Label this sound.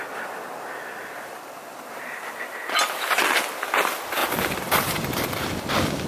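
footsteps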